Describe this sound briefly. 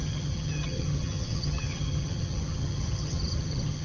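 Steady outdoor ambience: a constant low rumble under a steady high hum.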